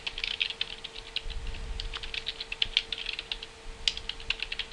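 Computer keyboard typing, faint, in quick runs of keystrokes broken by short pauses, over a faint steady hum.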